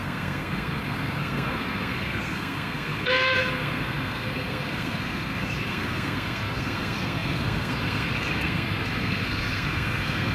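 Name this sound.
steam locomotive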